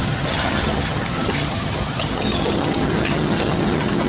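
Sliding doors of a 1982 West Coast hydraulic elevator opening as the car arrives at the landing, with a quick run of clicks and rattles from the door equipment about two seconds in.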